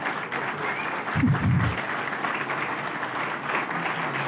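Audience applauding: a steady patter of many hands clapping, with a brief voice about one and a half seconds in.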